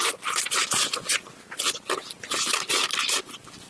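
A stiff piece of fabric being crumpled and scrunched in the hands to soften it: a run of irregular crackling crunches that dies away shortly before the end.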